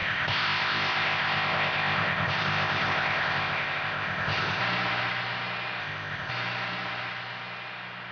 Suspense metallic sound
creepy, Suspense-metalic-sound, suspense, haunted, thrill, terror